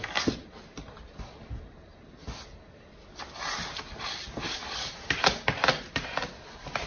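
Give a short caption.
Cardboard box being patted, scraped and rustled by small hands and a cat's paws.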